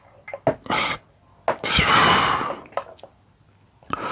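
A man's loud breath, a heavy gasp lasting about a second, starting a little under two seconds in, after a couple of shorter breaths, with a few small handling clicks.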